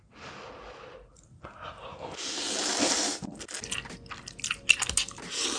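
Close-up eating sounds: instant noodles slurped in two long pulls, about two and a half seconds in and near the end, with chewing and crunching clicks in between.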